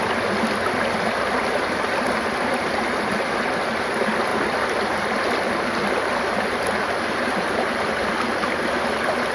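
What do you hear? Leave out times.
Shallow stream of clear water rushing and gurgling over rocks and small cascades, a steady splashing flow that does not change.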